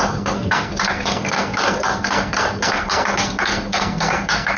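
A small group of people clapping, quick uneven claps overlapping, over a steady low hum.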